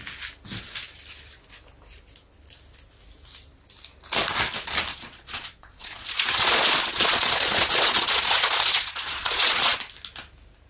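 Small plastic bags of diamond-painting drills crinkling as they are handled and gathered up, with a short burst about four seconds in and a longer stretch of crinkling from about seven seconds to ten and a half.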